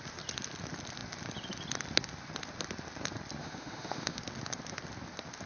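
Small campfire of thin dry sticks crackling, with scattered sharp pops, the loudest a little over one and a half seconds in.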